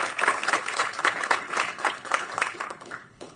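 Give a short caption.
Audience applauding a speaker's introduction.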